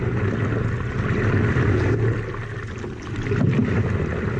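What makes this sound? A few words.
water splashing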